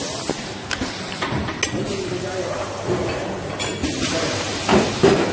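Light clinks and taps of small hand tools on a hard work surface, with a short high hiss about three and a half seconds in and a few more knocks after it.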